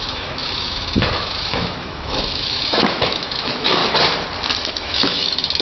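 A BMX bike being ridden hard on tarmac: steady rolling and hub noise with several sharp knocks as the bike hops and lands on a kerb, the loudest about a second in.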